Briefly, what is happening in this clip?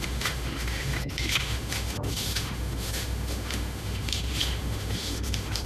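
A sheet of paper rustling and crackling as it is folded lengthwise in half and the crease is pressed flat by hand, in scattered short crackles over a low steady hum.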